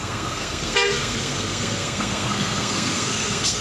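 Trucks and a car grinding up a steep hill, engines running steadily under load, with one short horn toot about half a second in.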